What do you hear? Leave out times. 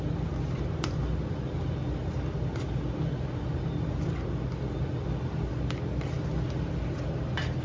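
Paper photocards set down one by one on a table, with faint scattered taps over a steady low hum.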